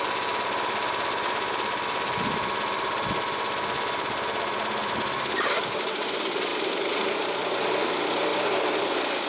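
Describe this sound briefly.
Sawmill engine running steadily.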